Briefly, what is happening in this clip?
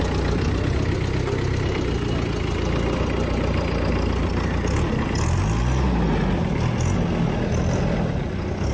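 Farmtrac Atom 30 mini tractor's diesel engine running while the tractor is driven in tight circles.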